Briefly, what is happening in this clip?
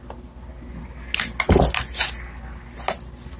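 Amoeba slime being worked by hand to make a bubble: quiet, scattered sticky crackles and small pops.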